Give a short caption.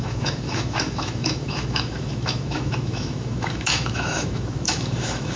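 A person chewing and biting seafood boil, shrimp and sausage in sauce, close to the microphone.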